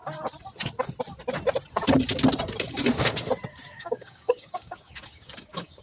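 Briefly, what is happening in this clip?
Chickens clucking at feeding time, with many short sharp taps and clicks through it.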